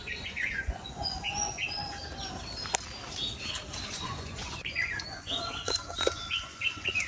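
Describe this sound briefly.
Birds chirping and calling, many short notes, some in quick runs that step down in pitch.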